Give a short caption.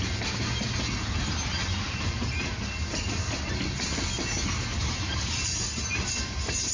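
Loaded coal hopper cars of a freight train rolling past, a steady low rumble of wheels on rail.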